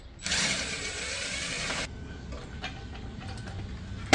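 Tool work on the stock exhaust's mounting hardware under the car: a steady noisy run for about a second and a half, then light metallic clicks and one sharp knock near the end.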